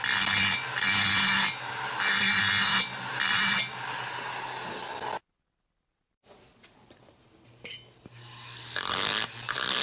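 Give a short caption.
Small rotary grinder with a stone point grinding out a port in the liner of a two-stroke motorcycle cylinder.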